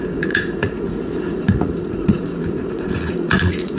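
Kitchen scissors snipping through raw bacon: a handful of sharp, scattered snips and clicks, the loudest near the end, over a steady low hum.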